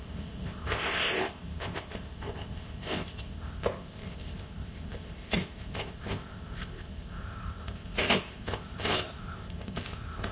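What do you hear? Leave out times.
Pencil tracing around a wooden template on a cedar board: scratchy strokes of graphite on wood, with scattered light knocks as the wood pieces are shifted on the bench. A steady low hum runs underneath.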